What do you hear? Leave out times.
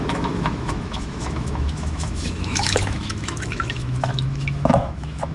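Engine oil trickling and dripping as the old spin-on oil filter is unscrewed by hand and comes off its mount.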